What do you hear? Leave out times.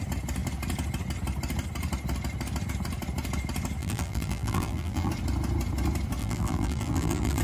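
Harley-Davidson Evolution V-twin engine of a rigid chopper idling.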